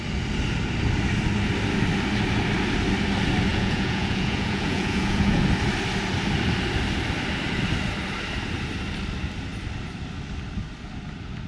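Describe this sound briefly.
A large vehicle passing by.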